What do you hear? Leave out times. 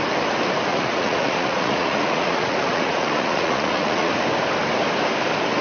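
Creek water flowing: a steady, unbroken rush of running water.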